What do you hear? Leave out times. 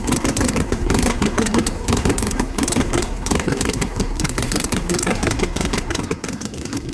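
A small engine-like chugging from a DIY toy diesel locomotive, a fast run of pulses that speeds up and slows down several times.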